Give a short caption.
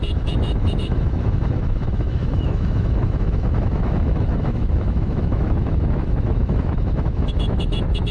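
Wind buffeting the microphone of a motorcycle on the move, over a low engine and road rumble.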